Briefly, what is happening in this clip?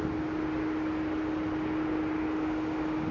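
Airbus A350-900's Rolls-Royce Trent XWB turbofan engines at idle thrust while the airliner taxis.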